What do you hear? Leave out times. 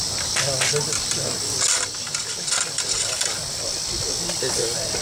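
Reenactors reloading muzzle-loading muskets after a volley: scattered sharp metallic clicks and rattles of ramrods and locks.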